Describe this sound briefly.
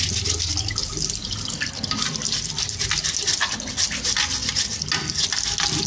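An old toothbrush scrubbing a dishwasher's plastic filter and metal mesh plate under a running tap, water splashing into the sink.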